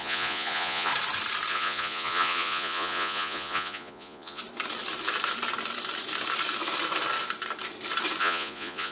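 Metal cutlery and wire dishwasher racks clattering and clinking as dishes are handled inside an open dishwasher. There is a dense run of sharp metallic clinks with a brief lull about three and a half seconds in.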